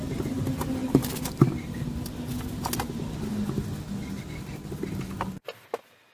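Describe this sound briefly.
Cleaning work on a small engine. First a steady scraping and scrubbing with scattered clicks, which cuts off suddenly.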